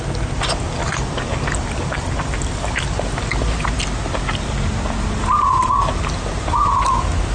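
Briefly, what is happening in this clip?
Close-up eating sounds: chewing with small clicks of the mouth and fingers on food.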